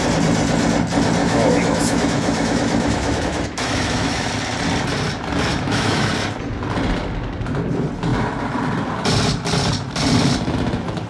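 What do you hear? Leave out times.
War-film battle soundtrack: sustained rapid automatic gunfire, steady and dense throughout, with an engine running underneath.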